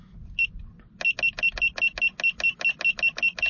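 Solar tracker controller's buzzer giving short high key-press beeps as its setting button is pressed: one beep, then a quick steady run of about a dozen beeps, about five a second, and two more near the end. The button is stepping up the wind-return time setting.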